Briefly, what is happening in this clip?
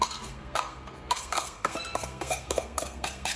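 Metal spoon scraping and knocking inside tuna tins as the drained tuna is emptied into a glass bowl.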